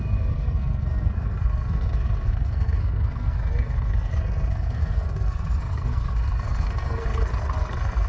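Massey Ferguson 165 tractor's four-cylinder engine idling steadily.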